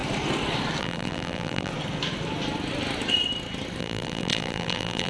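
Busy street traffic, with motor vehicles running steadily and people's voices in the background. There are scattered light knocks and a short high beep about halfway through.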